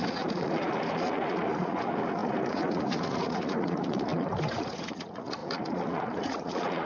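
Strong wind buffeting the microphone over choppy water around a small dinghy, with a few light knocks as the dinghy works against the side of a larger boat.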